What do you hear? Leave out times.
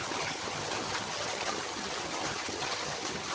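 Steady rain falling, a constant even hiss.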